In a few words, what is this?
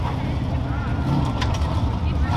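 truck engine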